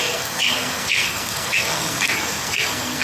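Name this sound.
footsteps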